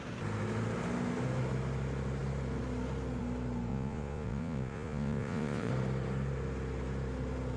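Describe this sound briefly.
Engine of the vehicle being ridden in, heard from inside, running under load as it drives along a road; its pitch rises as it accelerates and drops back at each gear change, several times over.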